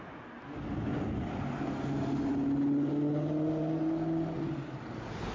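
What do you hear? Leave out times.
Performance-car engines revving and accelerating hard along a street.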